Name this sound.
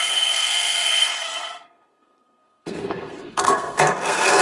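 metal lathe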